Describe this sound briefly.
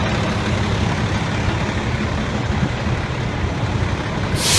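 FDNY fire engines and a tower ladder truck rolling slowly past at close range, their diesel engines rumbling steadily.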